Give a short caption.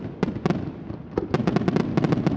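Aerial fireworks display: a dense, continuous barrage of shells bursting in rapid overlapping bangs and crackles.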